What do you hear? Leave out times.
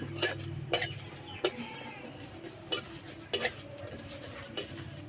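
Whole spices (coriander seed, fennel, cumin, dried red chillies, cardamom and cinnamon) tipped from a steel plate into a metal wok.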